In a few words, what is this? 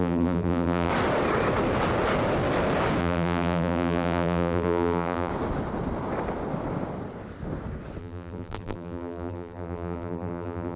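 wind noise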